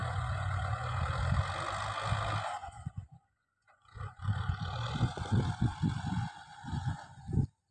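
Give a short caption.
Kubota M6040 tractor's four-cylinder diesel engine running steadily under load while its rear rotary tiller churns wet soil.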